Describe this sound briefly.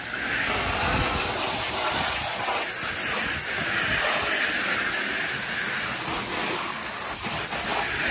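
Garden hose spray jetting water onto the vinyl floor and wall of an inflatable hot tub, a steady hiss as the soap is rinsed off.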